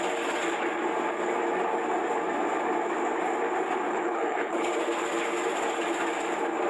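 Electric belt-driven vegetable slicing machine running steadily, its slicer blade cutting potatoes into slices as they are pushed in by hand. It makes a continuous mechanical whir with a few steady hum tones.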